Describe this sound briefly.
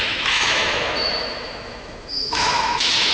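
A rally with a hard ball on a walled court: a quick, irregular series of sharp cracks as rackets strike the ball and it rebounds off the walls and floor, each crack ringing briefly in the hall.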